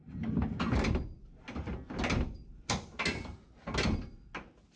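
MORryde sliding cargo tray being shoved in and out on its metal slide about five times, each run rumbling and ending in a knock, with a sharp click near the end. The tray's latch is not catching: the slide binds and stops, which the installers put down to the tray frame being out of square.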